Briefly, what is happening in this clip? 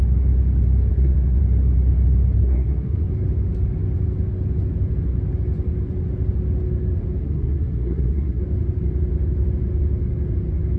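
Class 170 Turbostar diesel multiple unit running, heard from on board: a steady low drone from its underfloor diesel engine along with running noise, with faint clicks throughout.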